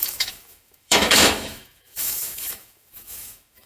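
A sharp click, then a few brief bursts of rustling and light clattering, the loudest about a second in.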